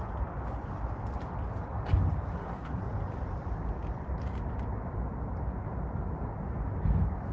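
Steady low outdoor background noise with a few faint soft knocks.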